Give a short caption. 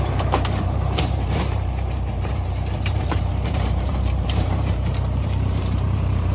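Deutz-Fahr 55 hp tractor's diesel engine running steadily while it drives a rotavator through the soil.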